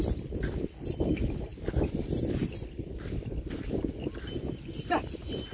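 A pair of bullocks drawing a cultivator through soft soil: plodding hooves and the implement scraping and rattling, with scattered knocks. A short pitched call, the farmer urging the bullocks on, comes near the end.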